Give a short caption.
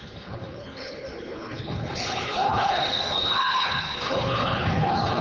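A basketball dribbled and bouncing on a hardwood gym floor during play, with players and the bench calling out, all echoing in a large gym.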